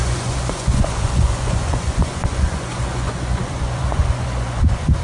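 Footsteps in fresh snow, heard as soft, irregular low thumps from a handheld phone's microphone, loudest in a quick cluster near the end, over a steady low hum.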